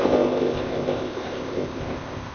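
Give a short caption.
A pencil scraping along the edge of a plywood boat hull as a rough fairing line is marked.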